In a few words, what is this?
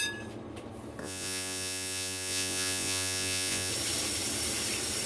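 water tap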